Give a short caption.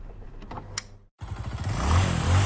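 Motorcycle engine revving hard, loud and rough.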